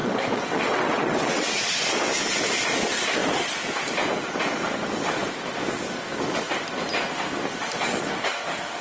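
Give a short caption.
Meitetsu 3500-series electric train, coupled with a 3100-series set, pulling slowly out of the station, its wheels clacking over rail joints.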